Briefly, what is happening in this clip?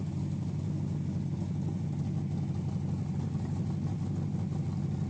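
Chevy Nova's big-block V8 idling steadily through a new 3-inch exhaust with Wicked Flow mufflers and an H-pipe.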